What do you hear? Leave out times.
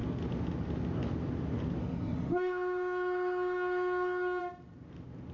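The railcar rumbles along the track.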